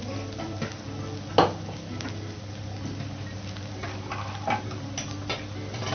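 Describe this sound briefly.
Chopped bitter gourd frying in oil in a kadai, a light sizzle under a steady low hum, with a few sharp clicks.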